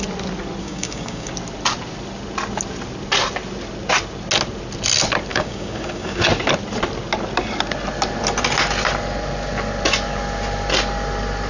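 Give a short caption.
Scattered sharp clicks and knocks of a wooden shed door being unlocked and opened by hand, with a small metallic rattle like keys.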